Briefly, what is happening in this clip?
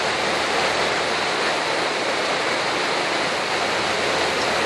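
Steady rushing of flowing water, an even hiss that holds level throughout.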